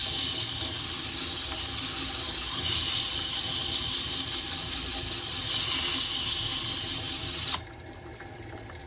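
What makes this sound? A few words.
wood lathe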